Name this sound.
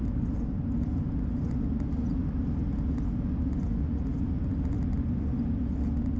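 wind noise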